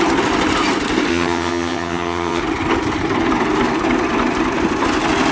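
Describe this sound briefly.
New Holland tractor's diesel engine running steadily under load as it pulls a heavy-duty tine cultivator through the field.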